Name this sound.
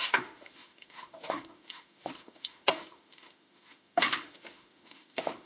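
frying pan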